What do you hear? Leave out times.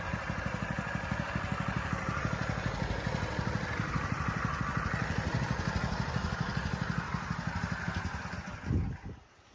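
Lifan 6.5 hp single-cylinder petrol engine (low-speed version) running steadily with a fast, even firing beat.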